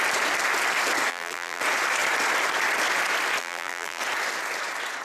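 Audience applauding, a dense, even clapping that fades away over the last few seconds.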